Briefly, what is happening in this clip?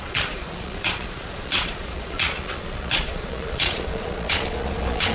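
Rabbits chewing fresh greens close to the microphone.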